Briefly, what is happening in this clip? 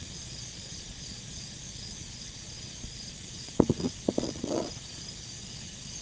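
Steady night chorus of insects, a high pulsing trill that never lets up. A few short sharp knocks cut through it.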